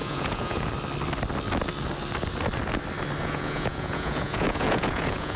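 Small motorcycle engine running steadily as the bike is held up in a wheelie, with heavy wind noise on the microphone.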